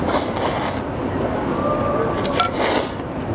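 A man slurping ramen noodles off chopsticks: two noisy sucking slurps, about half a second in and again just before two and a half seconds in, over steady background noise.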